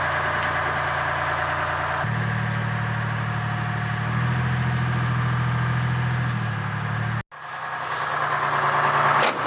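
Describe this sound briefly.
Heavy military vehicle engine running steadily close by.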